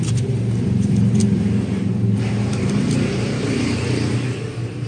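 A low, steady mechanical drone, like an engine running, fading a little near the end. Over it come a few faint light clicks of a screwdriver tip picking dirt out of a brass pressure-washer pump head.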